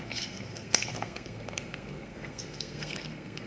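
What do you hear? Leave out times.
Small plastic condiment sachet being handled and torn open: faint crinkling and scattered small clicks.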